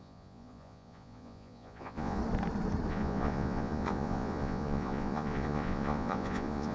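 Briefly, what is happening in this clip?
A few light knocks against a quiet background.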